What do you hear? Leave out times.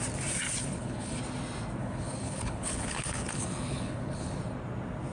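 Paper rustling as a model kit's instruction sheet and decal sheet are handled.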